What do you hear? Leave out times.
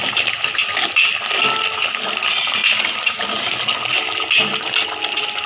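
Thick tamarind gravy bubbling and spitting in a clay pot on a gas flame as it simmers, with many small pops and crackles, while a ladle stirs through it.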